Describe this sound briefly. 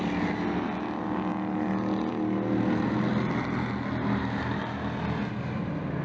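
Several dirt-track race trucks running hard around the oval at once, their engines a continuous loud drone whose pitch rises and falls as they accelerate out of the turns and pass by.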